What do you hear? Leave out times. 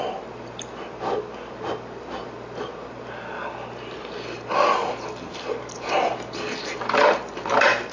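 Close-miked eating sounds: chewing and mouth smacks over fried rice.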